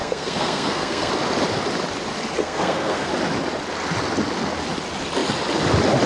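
Sea waves surging and washing over rocks at the shoreline, a steady rushing wash, with some wind on the microphone.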